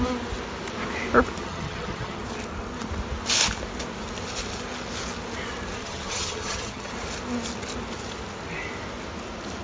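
Honeybees buzzing steadily around an open hive and an emptied package box, a freshly installed package of bees. A few short knocks of handling break in, the loudest about three and a half seconds in.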